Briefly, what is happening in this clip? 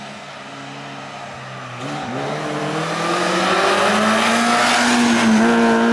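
Peugeot 106 slalom car's four-cylinder engine revving hard, its pitch climbing through the gears with brief breaks at each shift and dropping as the driver lifts for the chicanes.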